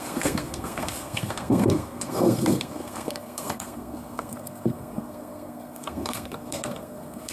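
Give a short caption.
Clear plastic piping bag rustling and crinkling as it is opened and handled.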